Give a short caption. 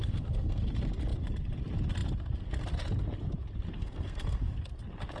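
Mountain bike rolling fast down a dirt trail: steady wind buffeting the microphone, knobby tyres crunching over dirt and leaves, and frequent clicks and rattles from the bike jolting over bumps.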